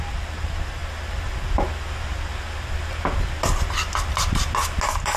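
Metal spoon stirring a thick turmeric and rice-flour paste in a plastic bowl: a couple of lone taps, then from about three and a half seconds in, quick repeated scraping clicks of the spoon against the bowl, over a steady low hum.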